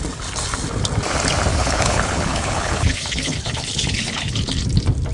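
Corn-dough empanadas frying in hot oil in a pan over a wood fire: a steady sizzle full of small crackles, loudest for a stretch in the middle.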